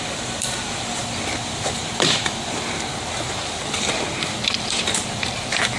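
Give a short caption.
Garden hose spraying water with a steady hiss. A few sharp clicks break through it.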